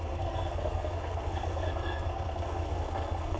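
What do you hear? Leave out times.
New Holland compact tractor's diesel engine running steadily at low speed as it tows a loaded trailer.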